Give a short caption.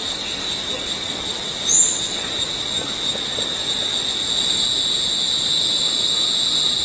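Borneo rainforest insect chorus.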